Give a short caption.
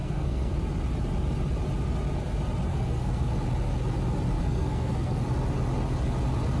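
Chevrolet Camaro SS's 6.2-litre V8 heard from inside the cabin. It runs steadily.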